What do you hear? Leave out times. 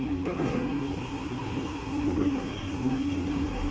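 Long-reach excavator's diesel engine and hydraulics running steadily as it swings its boom to dredge the canal, a continuous hum with one constant tone.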